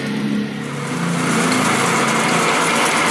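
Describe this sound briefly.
Metal lathe running with an off-centre steel block spinning in its four-jaw chuck as it is bored, giving a steady dense machining noise.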